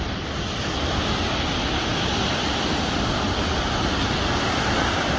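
Surf breaking and washing up a sandy beach in a steady rush, with wind rumbling on the microphone.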